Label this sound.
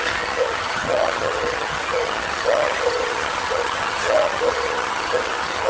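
bird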